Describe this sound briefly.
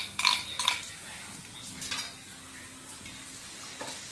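A series of light, ringing clinks, like hard objects knocked together.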